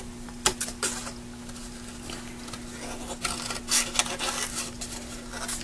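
Scissors cutting through paper: faint, irregular snips with paper rustling between them, as a shape is cut out by hand.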